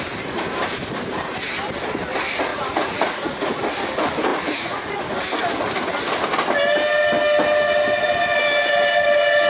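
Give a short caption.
Train running on rails with a regular wheel clatter over rail joints.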